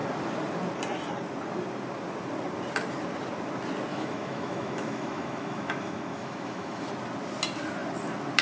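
Hot oil sizzling steadily around battered pieces deep-frying in a small aluminium saucepan, with a metal ladle clinking against the pan about five times, loudest near the end.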